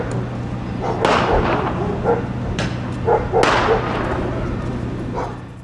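Firecrackers going off in the dark, three sharp bangs each trailing off in an echo, the loudest about a second in and just before three and a half seconds in. A dog barks between the bangs.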